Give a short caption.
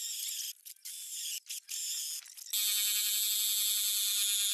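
Bosch cordless combi drill with a hole saw boring into MDF board in short stop-start bursts.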